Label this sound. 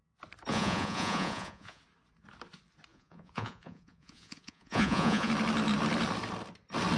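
cordless ratchet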